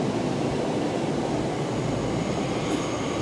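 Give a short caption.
Tokyo Metro Ginza Line subway train running in the tunnel, heard from inside the car as a steady rumble.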